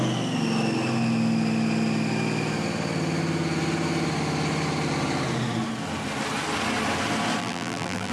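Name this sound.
car engine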